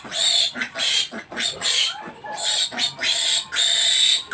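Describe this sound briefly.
Piglet squealing shrilly and repeatedly in distress as it is caught and held up by a leg: a fast string of short squeals, with longer drawn-out squeals at times.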